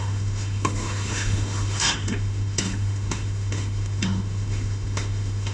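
Metal ladle stirring thick chana daal and bottle gourd curry in an aluminium pot. It clinks and scrapes against the pot about once a second, loudest about two seconds in, over a steady sizzle of the curry cooking down.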